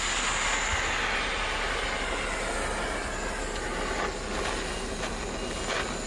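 Handheld butane gas torch running with a steady hissing flame against a cast-iron cauldron lid, heating it so the oil being rubbed in soaks into the iron during seasoning. A couple of brief scrapes from the oiled cloth being rubbed over the lid come about three and a half and five and a half seconds in.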